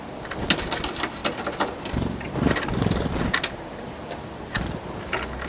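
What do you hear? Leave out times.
Tits and a Eurasian nuthatch at a wooden bird feeder: scattered sharp taps and clicks as the birds land and peck on the wood.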